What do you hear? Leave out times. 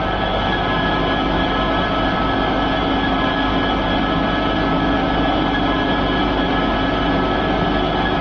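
OO gauge model diesel locomotives' DCC sound decoders idling through their small onboard speakers: a steady engine drone with hiss and a set of fixed tones.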